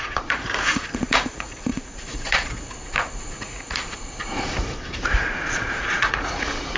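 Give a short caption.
Scattered light clicks, taps and scrapes of a broken thin plastic scooter under-tray being handled and its pieces pressed back together.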